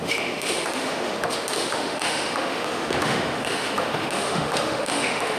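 Table tennis rally: the ball clicks off bats and table in a quick, even run, about two to three strikes a second, until the point ends shortly before the end.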